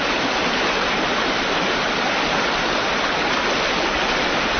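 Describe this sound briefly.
Rushing water of a fast, shallow river rapid, a loud steady rush.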